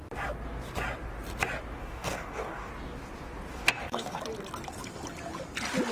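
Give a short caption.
Kitchen knife chopping fresh green herbs on a wooden cutting board.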